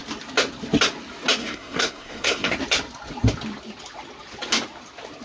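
A run of sharp, irregular clicks and knocks, about ten in the first five seconds, the loudest about three-quarters of the way through.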